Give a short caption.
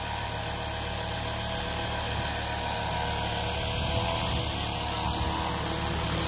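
Radio-controlled model helicopter's motor and rotor running steadily in flight. It grows louder as the helicopter comes closer.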